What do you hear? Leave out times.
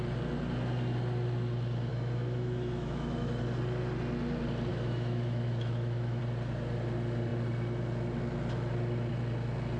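Scag V-Ride II stand-on mower running steadily while cutting grass.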